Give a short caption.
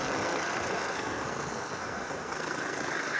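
Go-kart engine running hard while lapping, its revs rising and falling through the corners, under a heavy rush of wind on the onboard microphone.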